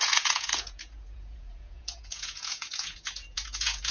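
Thin plastic packet crinkling and rustling as fingers work at opening it, in two spells with a pause of over a second between.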